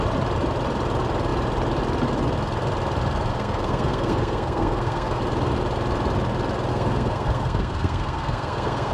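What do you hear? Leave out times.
An engine idles steadily.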